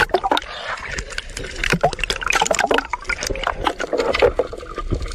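Sea water splashing and gurgling around a camera dipping in and out of the surface, with a dense run of sharp splashes. Near the end the sound turns duller as the camera goes under.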